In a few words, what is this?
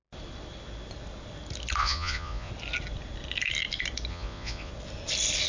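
sugar pouring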